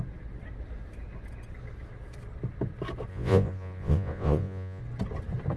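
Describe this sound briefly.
Ribbed rubber serpentine belt being pulled off the engine's pulleys by hand.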